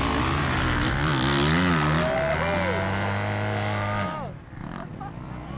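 Enduro dirt bike engines revving hard and unevenly under load on a steep, loose hill climb, the pitch rising and falling. The engine note drops away about four seconds in, and another bike revs up near the end.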